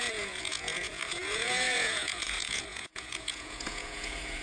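Snowmobile engine revving up and falling back twice, with scattered sharp knocks picked up by the helmet-mounted camera. The sound cuts out briefly about three seconds in, after which an engine runs more steadily.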